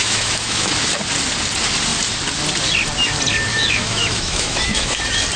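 Natural ambience: a thin, steady high-pitched tone over a soft hiss, with a brief run of quick bird chirps a little past the middle.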